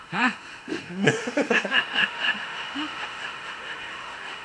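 A man chuckling: a quick run of short laughs, about three or four a second, between about one and three seconds in.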